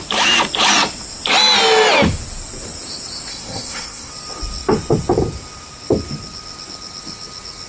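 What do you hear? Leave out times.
A power tool running in short bursts, in two groups, its whine sliding up and down in pitch as it speeds up and slows, with a few sharp knocks. Insects trill steadily throughout.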